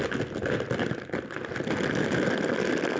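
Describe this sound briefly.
Plastic snack bags crinkling loudly as they are handled and opened in two long stretches, with quieter spells of crunchy chips being bitten and chewed between and after them.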